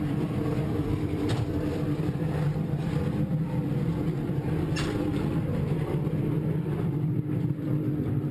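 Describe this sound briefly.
Sustained electrical arc in a high-voltage switchgear cell.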